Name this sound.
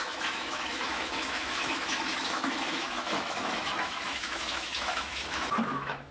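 water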